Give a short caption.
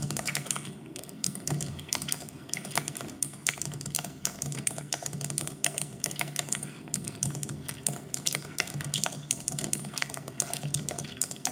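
Rapid, irregular clicking and tapping, much like typing on a keyboard, going on almost without a break apart from a few short pauses, over a steady low hum.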